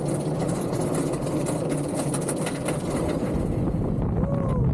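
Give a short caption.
Roller coaster train climbing its lift hill.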